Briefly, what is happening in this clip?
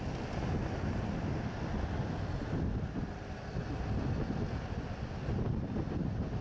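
Wind buffeting a motorcyclist's external action-camera microphone at riding speed: a loud, rough low rushing that swells and eases, with the motorcycle's road noise beneath.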